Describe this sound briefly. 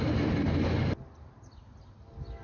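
A train horn blows loud over the rumble of a passing train.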